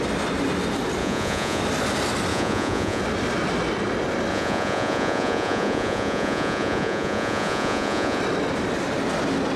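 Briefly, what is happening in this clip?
Intermodal freight train's container wagons rolling past at close range: a loud, steady rumble and rush of steel wheels on the rails, with no letup.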